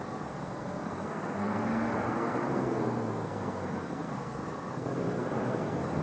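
Road traffic at a congested city junction: a steady mix of vehicle engines, with a louder engine note swelling from about a second in and again near the end.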